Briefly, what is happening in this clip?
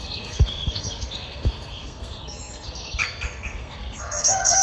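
Dawn chorus: many songbirds singing and chirping over one another.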